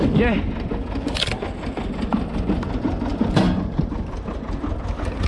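Tractor-driven screw log splitter running, its threaded cone boring into a log and splitting it, over the steady run of the tractor engine driving it. There are two sharp cracks, about one and three seconds in.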